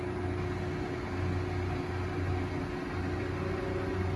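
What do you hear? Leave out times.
Steady electric machinery hum: one constant mid-pitched whine over a low drone, unchanging throughout.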